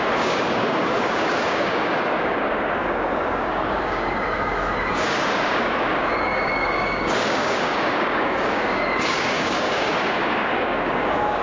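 Gunshots echoing through a large station hall: sharp bangs at irregular intervals, one to a few seconds apart, each with a long ringing tail, over a constant loud din.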